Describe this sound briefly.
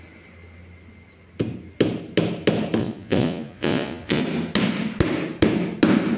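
A hammer nailing timber formwork boards together.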